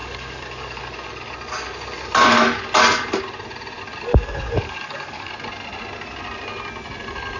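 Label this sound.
chop saw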